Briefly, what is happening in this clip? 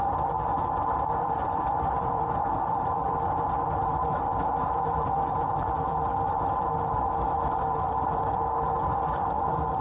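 Class 07 Ruston & Hornsby diesel shunter's engine running steadily, heard close up from the loco's front buffer beam, a low rumble under a steady high whine.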